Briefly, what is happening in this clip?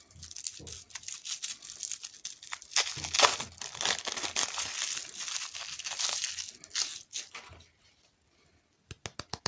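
A lollipop's wrapper crinkling and tearing as it is pulled off by hand.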